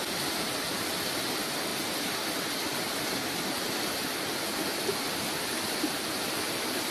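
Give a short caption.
Steady rush of river rapids, white water pouring over and around rocks.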